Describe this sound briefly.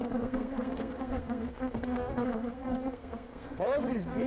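Honeybees buzzing loudly and steadily around an opened hive: a dense, droning hum of many bees flying close to the microphone, from a colony disturbed by having its frames moved. A few light knocks sound here and there as the wooden hive frames are handled.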